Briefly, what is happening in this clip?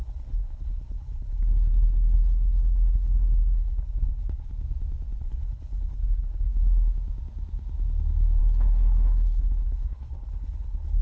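Car driving on a highway, heard from inside the cabin: a steady low rumble of engine and road noise that swells and dips.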